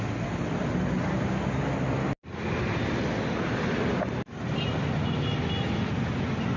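Wind buffeting the microphone over a steady wash of city traffic noise. The sound cuts out for an instant twice, about two and four seconds in, and a few short high peeps are heard soon after the second cut.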